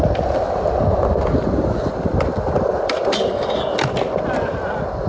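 Skateboard wheels rolling steadily over smooth concrete, with a few sharp clicks a little past the middle.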